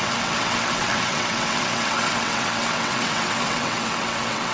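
Outdoor warning sirens sounding far off as a faint steady tone, under a steady rushing noise.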